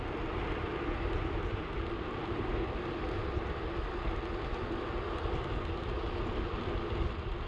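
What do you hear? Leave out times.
Steady rush of wind over the microphone of a handlebar-mounted camera, with tyre and road noise, from a road bike riding at speed in a group.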